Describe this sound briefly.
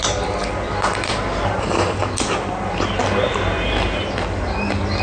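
Close-up eating sounds of a chocolate-coated ice-cream bar: sharp snaps as bites crack the chocolate shell, with chewing and wet mouth sounds.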